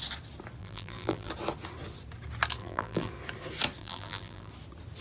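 Cardstock being folded along its score lines and creased with a crease tool: faint, scattered short scrapes and clicks of stiff paper being handled.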